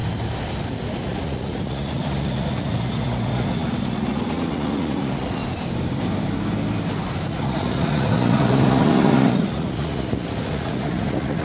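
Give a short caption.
Cargo barge's diesel engine running, with churning water and propeller wash.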